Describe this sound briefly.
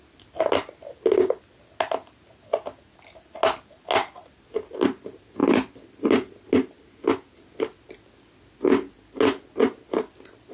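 Kramatorsk edible chalk crunching as it is bitten and chewed.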